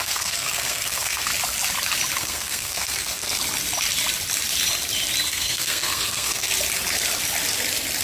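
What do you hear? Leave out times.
Small pipe-fed trickle of water falling over rocks into a pond: a steady, soft trickling and splashing.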